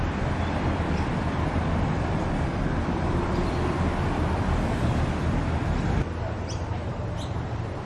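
Steady road-traffic rumble, cut off abruptly about two-thirds of the way through; then a quieter outdoor ambience with several short, rising bird chirps.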